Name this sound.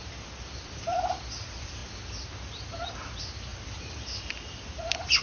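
turkey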